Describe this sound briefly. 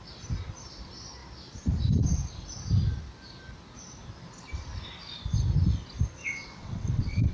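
Star tortoise's hind legs scraping and scooping damp soil as it digs its nest hole for laying eggs.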